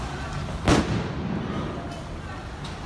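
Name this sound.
bang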